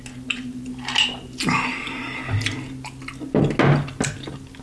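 Drinking from a glass of iced drink close to the microphone: sips and swallows with scattered clicks of ice against the glass. The glass is set down with a couple of sharp knocks, the loudest sounds, about three and a half seconds in.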